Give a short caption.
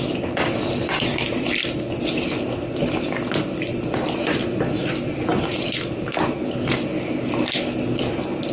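A wooden spatula stirring a pot of chicken and bottle gourd curry: wet squishing and sloshing, with light irregular knocks of the spatula against the pot, over a steady low hum.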